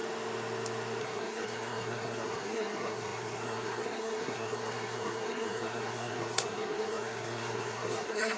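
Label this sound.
machine hum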